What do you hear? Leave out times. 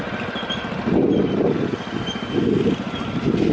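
Wind buffeting the microphone in uneven gusts over the running engine of a motor scooter being ridden.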